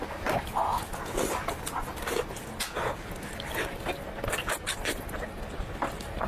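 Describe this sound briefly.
Close-miked eating of a braised sheep's head: wet chewing and lip smacking, with meat and bone being pulled apart by gloved hands, an irregular run of short clicks and squelches.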